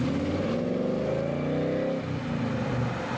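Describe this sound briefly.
A series of vehicles accelerating away one after another.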